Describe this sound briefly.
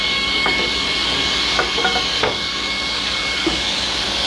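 Sliding table panel saw running with a steady whine.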